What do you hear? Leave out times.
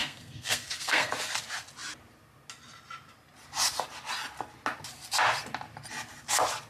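Kitchen knife cutting watermelon on a wooden cutting board.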